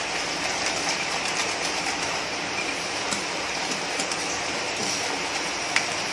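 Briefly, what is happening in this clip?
Wire whisk stirring milk into powdered biscuit in a glass bowl: faint steady scraping with a few light clicks.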